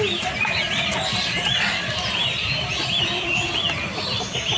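Birds chirping: many short high chirps, overlapping and repeating throughout.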